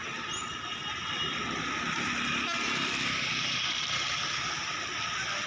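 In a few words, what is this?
motor scooter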